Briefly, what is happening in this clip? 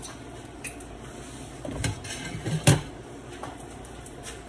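Dishes and kitchen utensils clinking and knocking at irregular moments.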